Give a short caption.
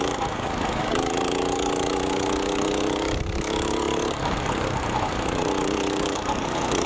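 Go-kart's small single-cylinder four-stroke engine running hard under load. Its pitch climbs steadily along the straights and drops sharply several times as the throttle comes off for corners, over a rough low rumble.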